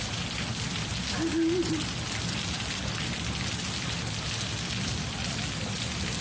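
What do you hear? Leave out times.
Heavy rain falling steadily on paved ground: a dense, even hiss with many individual drops ticking close by.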